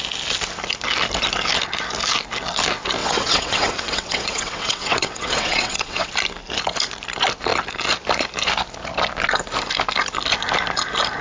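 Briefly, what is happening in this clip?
Close-miked eating of a giant cheese ball, a baked bread ball filled with stretchy cheese: biting into the crust and chewing, with many short clicks and smacks.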